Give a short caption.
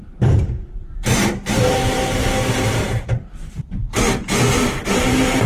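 Ryobi 4 V lithium cordless mini screwdriver running in a series of bursts as it drives screws into timber and wall.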